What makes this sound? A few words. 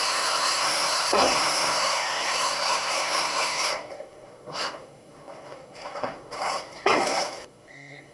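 power tool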